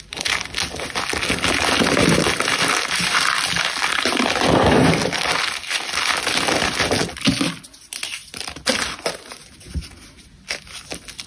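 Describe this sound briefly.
Blocks of gym chalk being crushed and crumbled, in uneven bursts of dry crunching with short pauses and a few sharp cracks.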